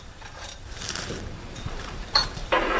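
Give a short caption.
Communion glasses and tableware being handled on a small table: a few light clicks.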